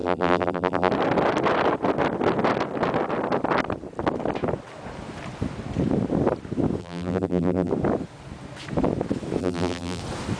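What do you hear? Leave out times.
Strong wind buffeting the microphone on a ship's open deck at sea.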